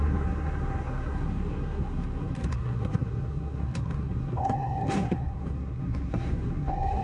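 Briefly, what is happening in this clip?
Pickup truck's warning chime dinging.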